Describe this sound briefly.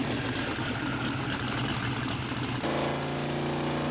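Drag race car engines idling and revving at the starting line.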